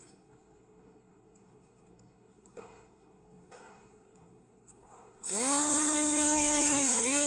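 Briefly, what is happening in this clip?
Dental lab micromotor handpiece with a bur.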